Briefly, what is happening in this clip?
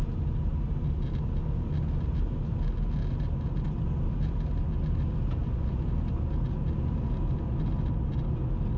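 Steady low rumble of a car's engine and tyre noise heard from inside the cabin while driving on a paved road.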